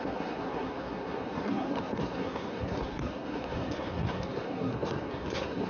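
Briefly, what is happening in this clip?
Footsteps walking on a forest path of pine needles and soil, with wind noise on the microphone.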